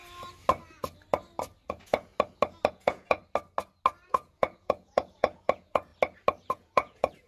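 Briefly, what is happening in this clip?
Dried red chillies being crushed with a wooden pestle in a stone mortar.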